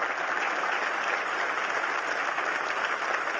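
Audience applauding steadily at the end of a speech.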